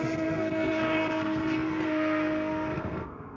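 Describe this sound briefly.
Drift car engine revving up and down over skidding, squealing tyres.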